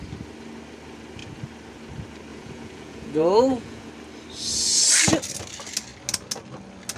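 Two Beyblade launchers ripped at once about four and a half seconds in, a loud rasping zip lasting under a second, followed by the spinning tops landing and clacking against each other and the plastic stadium in scattered sharp clicks.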